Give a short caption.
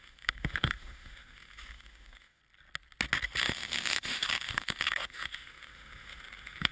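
Snowboard sliding over fresh snow: a steady hissing scrape with wind on the microphone, broken by a few sharp knocks.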